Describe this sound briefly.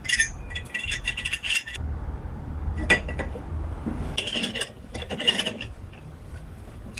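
Aluminium extrusions being handled and fitted together in a vise: faint, irregular metallic clicks, clinks and light scrapes as a short piece is slid along the rail, some clicks coming in quick clusters.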